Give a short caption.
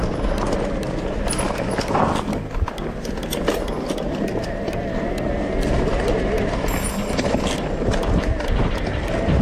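Mountain bike rolling over a rough dirt trail: crunching tyre noise with many sharp clicks and rattles from the bike, under a low wind rumble on the microphone.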